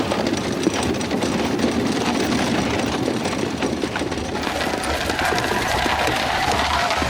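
Horse-drawn carriage pulled by a pair of horses over a snowy road: hooves, wheels and harness making a steady, continuous rattling clatter.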